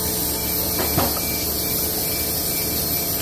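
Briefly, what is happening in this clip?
Low steady workshop hum.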